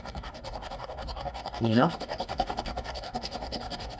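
A metal coin scraping the latex coating off a paper scratch-off lottery ticket in quick, even strokes.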